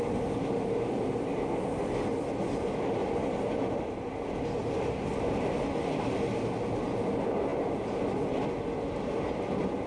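Steady running noise of a JR East E217 series electric train at speed, heard from inside the passenger car: wheels on rail with the car's body noise. It dips briefly about four seconds in.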